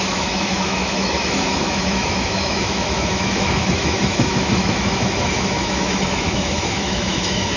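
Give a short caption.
Freight train of flat wagons loaded with rails rolling past at speed, a steady loud wheel-on-rail noise.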